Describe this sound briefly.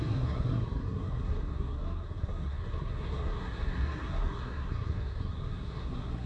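Motorcycle riding in traffic, heard from the rider's seat: a steady, heavy wind rumble on the microphone with engine and road noise beneath it.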